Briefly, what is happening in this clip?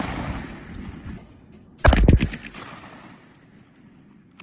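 Two shotgun shots from a Yildiz HPS Sporting fired at a trap clay.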